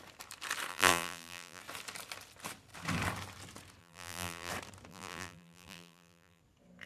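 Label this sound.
plastic packaging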